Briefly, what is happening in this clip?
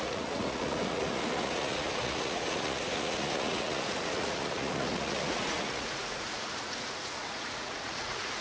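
Wind buffeting the microphone over choppy sea, with the faint low hum of a motor cruiser's outboard engines running past.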